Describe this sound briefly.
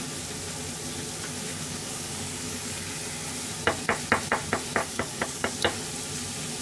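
Meat frying in a pan on low heat, a steady sizzle, with its fat still rendering out.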